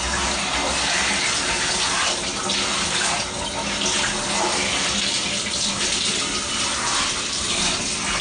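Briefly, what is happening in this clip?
Handheld shower sprayer running water over a dog's fur in a bathtub, a steady hiss of spray.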